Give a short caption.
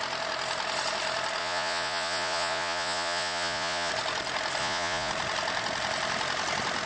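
Vintage tractor engine running steadily while pulling a plough, growing gradually louder as the tractor draws nearer.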